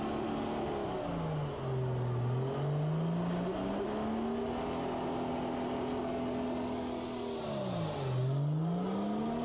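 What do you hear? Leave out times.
Turbo diesel engine of a 1964 Unimog working hard at high revs as the truck climbs a steep, muddy slope.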